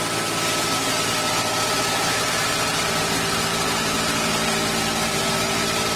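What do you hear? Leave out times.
Log-rounding lathe at work: the rotating cutter head shaves a turning log round as it travels along it, giving a steady machine drone with a thin high whine over an even hiss.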